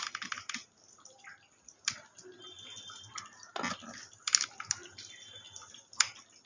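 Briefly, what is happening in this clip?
Gandharaj lemon squeezed by hand over a metal pan of chicken curry: faint, scattered clicks and taps of handling, with quiet gaps between.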